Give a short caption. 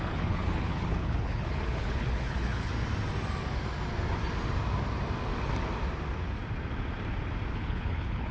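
City street traffic, cars and trucks passing, heard from a moving bicycle, over a steady low rumble.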